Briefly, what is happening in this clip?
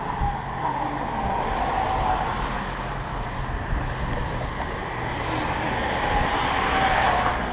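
Road traffic passing on a bridge: a steady rush of cars going by, swelling and fading as each one passes.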